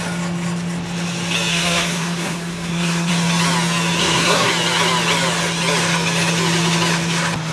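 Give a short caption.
Corded rotary tool running a small wire-wheel brush against the steel spokes of a motorcycle wheel to clean them. A steady motor hum runs under scratchy rasping from the wire bristles, which changes as the brush is worked across the metal.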